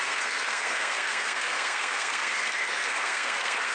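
Audience applauding steadily, a dense continuous clapping from a large crowd.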